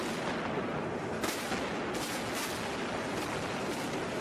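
Controlled demolition of a high-rise building: several sharp cracks of demolition charges firing over a loud, steady rumble as the structure comes down.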